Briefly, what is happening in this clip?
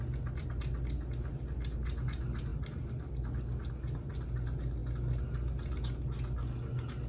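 Wet squishing and clicking of ear-cleaning solution in a dog's ear canal as the base of the ear is massaged: a rapid, irregular run of small squelches.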